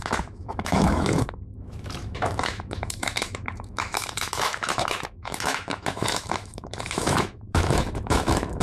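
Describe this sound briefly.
Slime being poured and handled by hand.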